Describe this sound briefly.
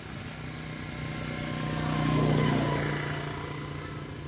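A motor vehicle's engine passing by.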